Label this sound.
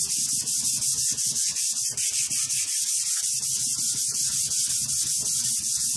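hand sanding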